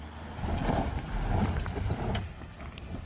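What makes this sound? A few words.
pickup truck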